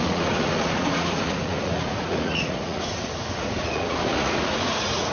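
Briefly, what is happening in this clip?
Freight train of hopper cars rolling past at close range, a loud continuous rumble of wheels on rail with clicks as the wheels cross the rail joints.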